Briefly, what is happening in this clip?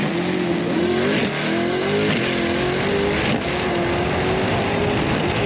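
Twin-turbocharged, custom-built LT2 V8 of a C8 Corvette at full throttle on a drag-strip pass. Its pitch climbs and drops back several times as the dual-clutch gearbox shifts up through the gears.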